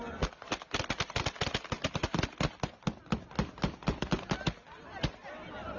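Rapid gunfire: a long run of sharp shots in quick, irregular succession, roughly three to five a second, starting about half a second in, with a crowd shouting between the shots.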